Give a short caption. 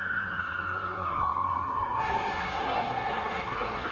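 Fire engine siren on an emergency run.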